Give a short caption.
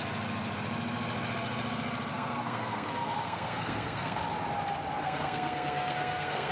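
Diesel locomotives working a rail yard.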